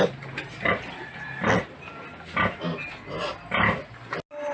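Piglet squealing in short, loud cries over and over, about one a second, as it is held up for a vitamin B-complex injection.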